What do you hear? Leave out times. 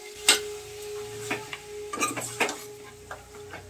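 Raw chicken pieces sizzling in hot oil and masala in an aluminium pot.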